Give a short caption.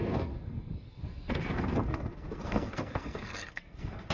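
Mountain bike crash: thuds, scrapes and clattering of the bike and rider hitting hard surfaces, in several rough bursts, with wind rumbling on the action camera's microphone.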